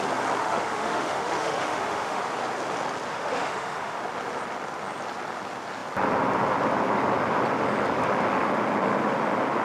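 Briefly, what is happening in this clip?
Vehicle driving on a snow-covered road.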